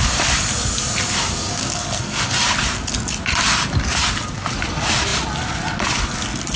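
Hands kneading and squeezing damp fishing-bait mash of bran and banana, with irregular soft squishing and a few sharp clicks.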